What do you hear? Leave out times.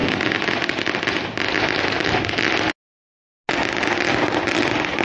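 Many fireworks going off at once: a dense, continuous crackle of rapid bangs.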